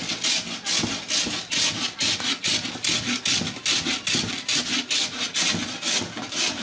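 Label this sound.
scraping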